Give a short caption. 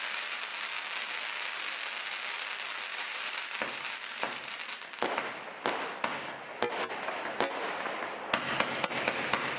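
Standard Fireworks Blue Nebula firework cake firing.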